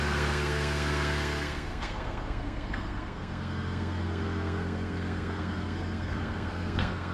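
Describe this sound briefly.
Engine of a self-propelled boat hoist running steadily as it carries a sailboat across the yard.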